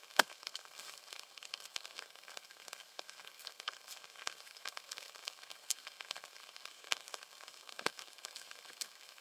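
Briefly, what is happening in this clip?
Fixed-blade knife chopping at the point of a wooden tent peg held against a log: irregular sharp cracks of steel biting into wood, a few much louder than the rest.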